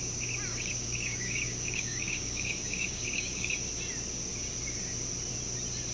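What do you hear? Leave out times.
Insects calling: a steady high-pitched drone with a rapid pulsing chirp beneath it, over a low steady hum.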